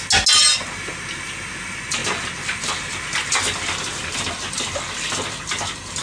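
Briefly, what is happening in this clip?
Kitchen pots and metal utensils clinking.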